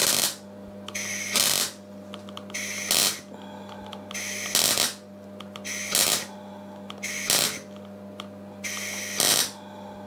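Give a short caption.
Clarke MIG welder laying short dabs of weld into small holes in thin steel mower deck.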